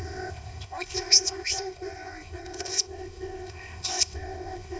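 A baby monkey calls over and over in short, even, pitched cries broken by a few shrill squeaks. A low engine idles steadily underneath from about a second in.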